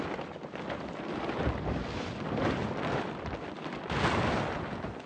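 Large plastic tarp rustling as it is dragged over a wooden frame, in irregular surges, loudest about four seconds in.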